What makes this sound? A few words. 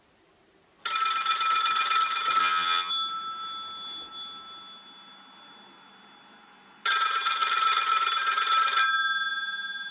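telephone bell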